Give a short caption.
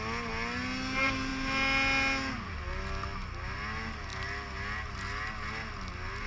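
Ski-Doo two-stroke snowmobile engine fitted with an RK Tek 860 big-bore kit, running well under throttle, its pitch rising and falling as the rider works the throttle.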